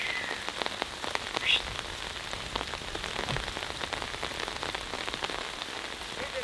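Steady rain falling, heard as an even hiss full of scattered individual drop hits. A couple of brief high-pitched calls sound over it, one at the start and one about one and a half seconds in.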